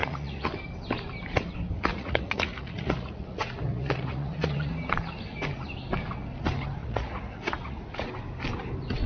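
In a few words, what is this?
footsteps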